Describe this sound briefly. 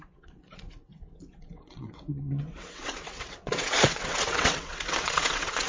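White tissue packing paper crinkling and rustling as hands dig through it in a cardboard shipping box.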